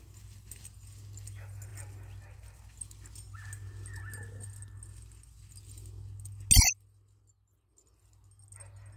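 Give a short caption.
Outdoor sounds of a puppy and people moving through tall grass, with scattered faint clicks and short chirps.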